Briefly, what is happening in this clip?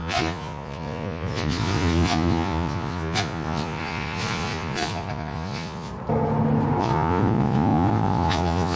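Metal ladle clinking and scraping against a large aluminium cooking pot as an eel stew is stirred, with several sharp knocks.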